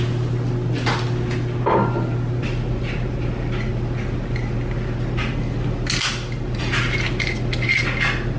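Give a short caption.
Kitchen clatter: dishes and glassware clinking and knocking, with some liquid sounds, over a steady low hum.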